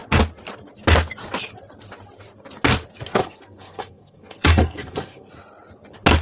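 A series of about six sharp knocks and thuds, spaced irregularly, with quiet in between.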